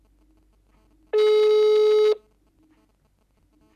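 Telephone ringback tone: a single steady beep about a second long over a faint line hum, the sign that the outgoing call is ringing at the other end and has not yet been answered.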